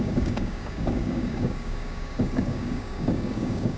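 Steady low rumble of a car running and rolling slowly, heard from inside the cabin in the rain.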